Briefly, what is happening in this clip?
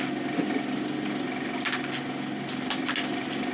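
Wood being worked with hand tools: many sharp knocks, cracks and splintering sounds, denser in the latter part, over a steady low hum.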